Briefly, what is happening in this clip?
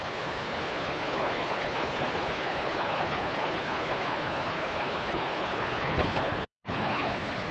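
Steady rushing of a fast mountain river running over rocky rapids.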